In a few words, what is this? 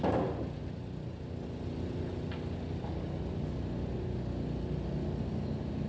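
gunshot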